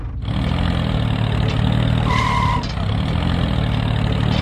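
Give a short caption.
Model tractor engine running steadily with a low hum.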